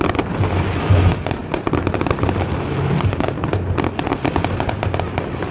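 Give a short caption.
Fireworks display: many shells bursting in quick, irregular succession, a dense run of bangs and crackles, over a low rumble.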